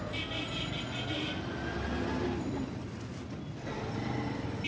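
Busy street traffic with a vehicle running close by, and a high-pitched squeal from about half a second in, heard again briefly near the end.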